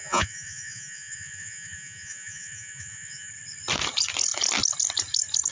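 A steady chorus of night insects, with a couple of light twig clicks near the start. About three and a half seconds in, a rustle of leaves as a small roosting songbird is grabbed by hand, followed by a fast run of sharp, high chirps, about five a second, from the caught bird in distress.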